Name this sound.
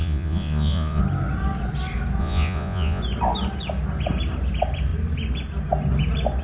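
duckling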